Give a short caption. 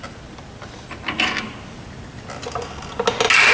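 Differential carrier and ring gear of a Ford 9.75-inch rear axle being worked loose by hand from the axle housing: a few short bursts of metal scraping and clunking, with small clicks in between.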